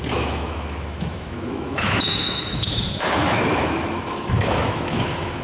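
Badminton doubles rally: several sharp racket hits on the shuttlecock, one every second or so, each followed by a short echo in the hall. Between them come footfall thumps and brief high squeaks of court shoes on the floor.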